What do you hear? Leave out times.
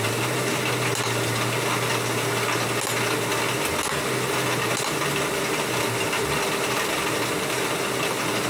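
Plastic menu buttons on the KOORUI 22N1 monitor being pressed one at a time to step through its on-screen settings menu.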